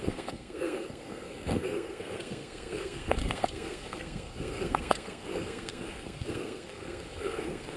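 Boots plunging and crunching through soft, fresh snow in steady, uneven steps on a steep descent, with breathing and a few sharp clicks a little after the middle.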